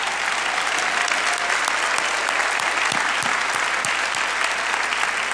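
A large audience applauding in an arena. One nearby pair of hands claps out clearly at about three claps a second through the middle of the applause.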